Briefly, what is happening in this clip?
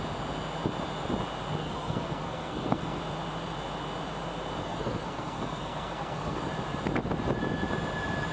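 A train's steady rumble and hum.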